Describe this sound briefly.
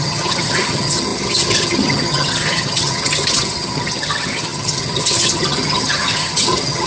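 Tap running into a bathroom sink, with irregular splashes as a mud face mask is rinsed off by hand.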